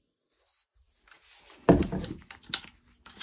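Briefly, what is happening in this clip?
GBLS DAS M4A1 airsoft rifle and its magazine being handled: a series of sharp clicks and knocks of hard parts, with rustling and a few heavier thuds.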